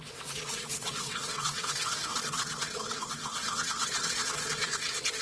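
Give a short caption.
Manual toothbrush scrubbing a tongue coated in foaming toothpaste.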